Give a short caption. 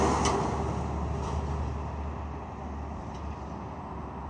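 Road traffic.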